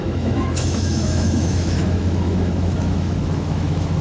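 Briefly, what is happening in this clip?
Running noise inside a moving KiHa 183-series diesel train: a deep, steady engine drone under the floor that grows slowly louder.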